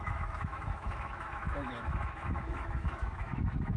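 Steady low rumbling noise with faint voices in the background, and a louder surge of rumble near the end.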